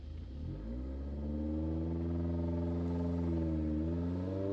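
Fiat X1/9's mid-mounted inline-four engine, heard from inside the cabin, pulling away from idle: its revs climb from about half a second in, hold, dip briefly a little before the end and climb again.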